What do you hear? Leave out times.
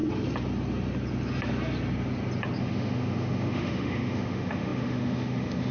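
Knife chopping meat on a wooden chopping board: scattered sharp taps of the blade striking the board.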